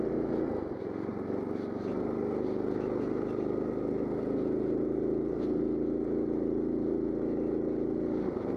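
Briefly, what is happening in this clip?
Coleman CT200U mini bike's single-cylinder engine running steadily under throttle while riding.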